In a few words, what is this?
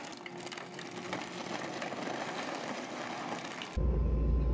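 road roller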